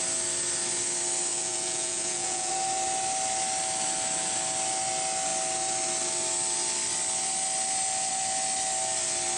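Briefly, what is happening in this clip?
Pressure washer running, its wand spraying a jet of water against a boat hull to rinse it off. A loud, steady hiss of spray with a steady whine underneath.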